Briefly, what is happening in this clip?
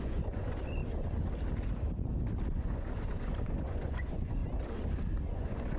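Wind rushing over an action camera's microphone as a downhill mountain bike rolls fast on dusty dirt, with tyre noise and scattered clicks and rattles from the bike over bumps.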